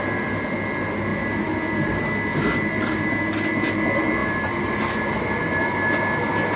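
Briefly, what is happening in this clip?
Moving passenger train heard from inside the carriage.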